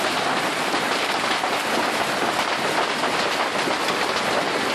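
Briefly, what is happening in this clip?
Heavy hail mixed with rain falling and hitting the ground and everything around.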